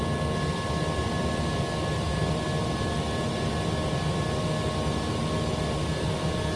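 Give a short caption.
Steady cabin noise of a jet aircraft in its climb after takeoff: an even rumble of engines and rushing air, with faint steady tones above it.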